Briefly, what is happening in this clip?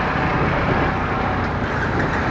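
Steady engine rumble and road noise of a road vehicle on the move.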